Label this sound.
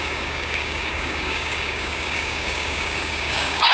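explosion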